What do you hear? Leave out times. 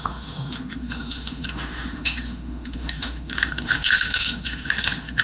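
Close-miked eating sounds.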